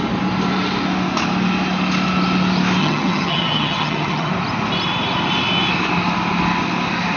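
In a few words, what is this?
engine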